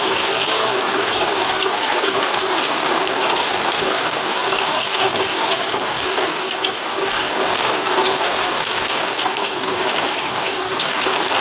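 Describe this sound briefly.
Heavy rain falling steadily, a dense hiss with many close drop impacts.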